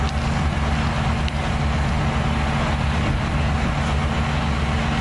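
A large vehicle engine idling steadily: a low, even hum with a steady hiss over it.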